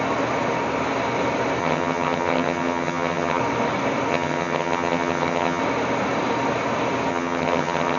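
Lucas model 41 horizontal boring mill running steadily: an even mechanical hum with a few constant high tones.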